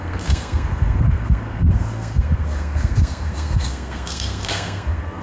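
Kitchen knife paring the rind off a melon: short, scratchy slicing strokes at irregular intervals, over a low handling rumble with soft knocks.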